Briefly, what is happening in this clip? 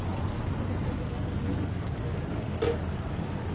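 Beaten eggs sizzling and frying in a large iron wok while a steel ladle stirs and scrapes them.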